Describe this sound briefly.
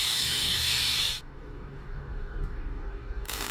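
Power tool grinding through welded steel to cut out old axle hangers.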